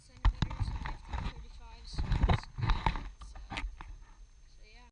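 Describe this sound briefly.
Bursts of knocking and rustling from handling gear and a caught fish in a small boat.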